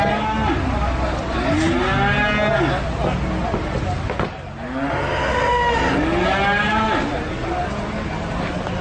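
Several cattle mooing, their long rising-and-falling calls overlapping in two bouts, over a steady low drone. A single sharp knock comes about halfway through.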